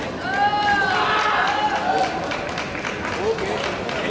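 A man's long drawn-out shout, held for about a second and a half, over the echoing din of a crowded sports hall, with scattered sharp taps and snaps.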